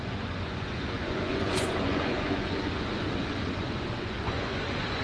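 The four turbofan engines of a Boeing C-17A Globemaster III running on the ground, a steady jet rumble that slowly grows louder. A brief sharp click about two seconds in.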